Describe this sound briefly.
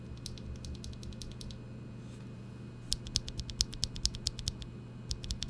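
A lubed Holy Panda tactile mechanical keyboard switch, held loose in the fingers, pressed and released rapidly.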